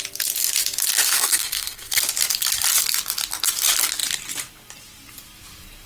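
A foil Panini Prizm basketball card pack wrapper crinkling and tearing as it is ripped open by hand, for about four seconds, then dying down to faint handling of the cards.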